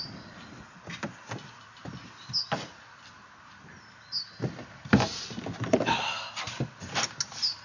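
Irregular hollow knocks and thuds, with a brief scrape, as a wooden straight-edge is set down and moved on the rim of a rigid plastic pond shell and a person shifts about standing inside it. The loudest knock comes about four and a half seconds in.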